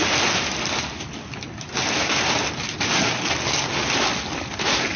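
Black plastic bag rustling as it is handled, in uneven spells of crackly noise.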